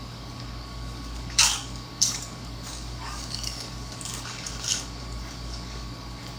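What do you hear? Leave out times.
Tortilla chips being chewed, with scattered sharp crunches.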